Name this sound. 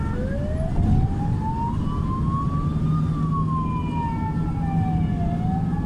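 ambulance siren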